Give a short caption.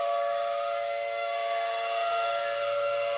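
ACA Allertor 125 rotating siren with a 10/12-port rotor sounding a steady alert: a loud held two-tone chord. It swells and fades as the horn turns.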